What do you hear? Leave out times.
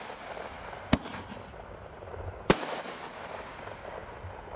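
Consumer fireworks cake firing shot after shot.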